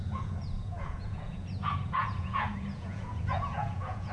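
Hunting dogs yelping and baying in the undergrowth while chasing a wild boar, in short broken cries: a cluster about two seconds in, loudest there, and more from about three and a half seconds.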